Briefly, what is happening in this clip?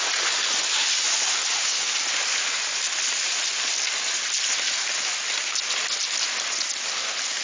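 Cross-country skis and poles on packed snow from many skiers passing close by: a steady scraping hiss of skis gliding, with many small clicks and scrapes of pole tips planting.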